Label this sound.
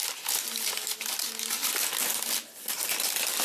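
paper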